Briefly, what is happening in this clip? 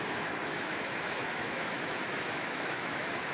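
Heavy wind-driven rain in a storm: a steady, dense hiss of downpour and gusting wind.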